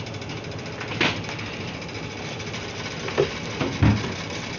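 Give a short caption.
Butter sizzling in a hot cast-iron Dutch oven, with scattered sharp pops and crackles.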